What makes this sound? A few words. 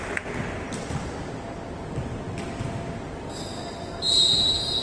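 whistle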